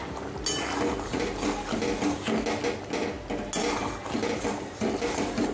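Steel spatula stirring a thick fish curry in a steel kadhai, scraping and clinking against the pan in an irregular run of strokes that starts about half a second in.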